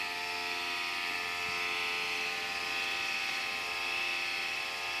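Model railway turntable's drive motor running steadily, a hum with many steady tones, as the bridge spins 180 degrees after an exit position has been saved.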